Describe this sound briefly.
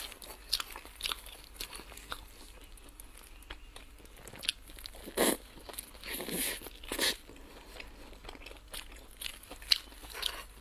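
Close-miked eating: a person bites into and chews large stuffed buns, with irregular crunchy bites and wet mouth clicks, a few louder crunches among them.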